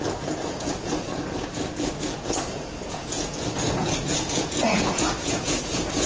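A lemon half twisted and pressed on a plastic hand citrus juicer: a run of short, rhythmic rubbing strokes, a few a second, with one louder, lower sound about four and a half seconds in.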